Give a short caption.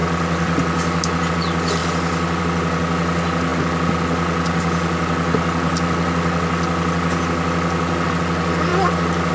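Electric fan running with a steady hum made of several constant tones, with a few faint clicks scattered through it.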